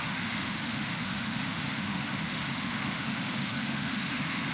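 Helicopter's turbine engines and main rotor running at high power as it hovers just above the ground: a loud, steady noise with a high whine over it.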